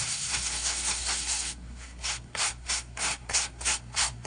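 Palette knife mixing acrylic paint on a foam tray palette: a steady scraping rub, then quick back-and-forth strokes at about four a second in the second half.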